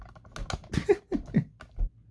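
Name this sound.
foam dart blaster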